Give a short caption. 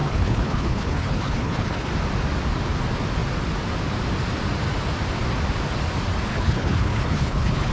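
Ocean surf breaking and washing up a beach.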